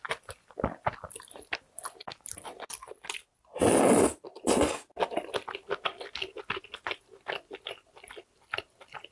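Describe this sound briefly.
Chewing and biting of spicy tteokbokki, the chewy rice cakes and bunmoja, in a steady irregular run of mouth and food sounds.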